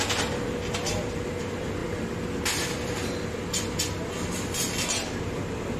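Steady workshop machinery hum with a constant tone, running beside a fiber laser cutting machine. Several brief, sharp high noises come and go as cut metal parts are lifted off the slatted cutting bed, clustered around two and a half, three and a half and four and a half seconds in.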